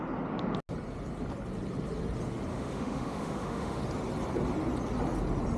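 Road traffic: a steady rumble of passing cars, broken by a momentary gap a little under a second in.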